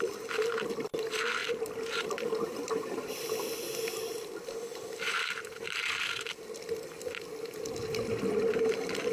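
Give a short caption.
Underwater sound of scuba breathing through a regulator.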